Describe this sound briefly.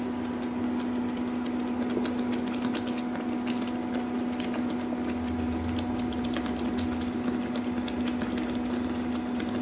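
Wooden spatula stirring thick sarson ka saag in a metal pan, with scattered light clicks and taps, over a steady low electrical hum.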